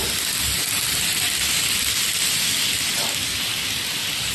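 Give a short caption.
N gauge model train running along the layout track.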